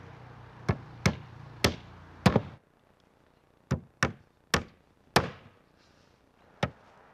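Hammer driving nails into plywood roof sheathing while a patch is nailed off: a run of sharp separate blows, about two a second, with a brief pause near the middle.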